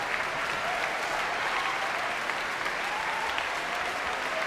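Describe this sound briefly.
Concert-hall audience applauding steadily, with a few brief calls rising above the clapping.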